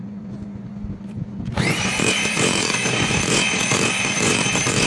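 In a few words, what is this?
hand mixer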